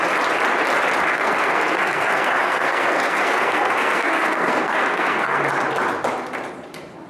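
Congregation applauding, steady clapping that dies away near the end.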